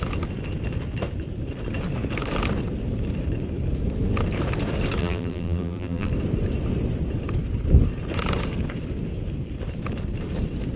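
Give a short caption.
29er mountain bike rolling fast down a dirt singletrack: tyres on dirt and stones, with the bike rattling over bumps and a steady low rumble of wind on the microphone.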